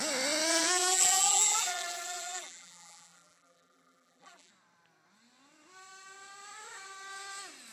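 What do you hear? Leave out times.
Small nitro engine of an HPI Super Nitro RS4 RC car idling.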